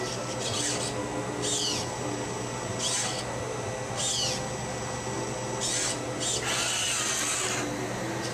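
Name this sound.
toy motor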